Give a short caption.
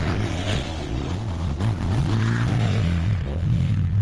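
Husqvarna motocross bike's engine being ridden hard around a dirt track, revving up and backing off over and over, its pitch rising and falling with each burst of throttle.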